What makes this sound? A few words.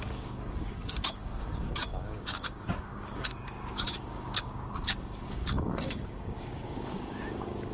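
clothes hangers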